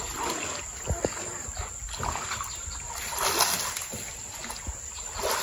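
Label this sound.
water splashing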